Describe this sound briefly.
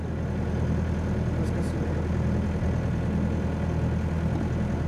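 A fishing boat's diesel engine runs as a steady low hum.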